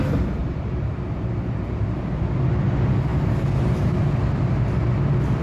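MTR M-Train electric multiple unit pulling away from a station platform, heard from inside the car: a steady low rumble of motors and wheels that builds a little about halfway through as the train gathers speed.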